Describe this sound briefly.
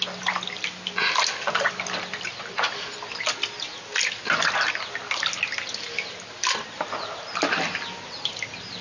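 Hands sloshing and splashing in a basin of water as raw liver pieces are washed, with dripping and many small wet knocks as the washed pieces go into a metal saucepan.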